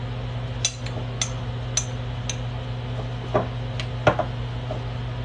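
Kitchen cookware and utensils clicking and knocking: a string of sharp clicks about every half second, then two heavier knocks past the middle, over a steady low hum.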